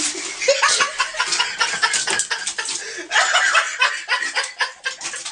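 A person laughing in short, choppy bursts.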